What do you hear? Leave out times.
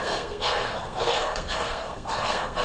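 A spoon stirring a pot of soup: a sharp knock.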